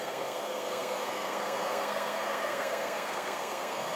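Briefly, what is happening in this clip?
Hand-held hair dryer running: a steady rush of air over a motor hum, its loudness swelling and easing a little as it is moved about.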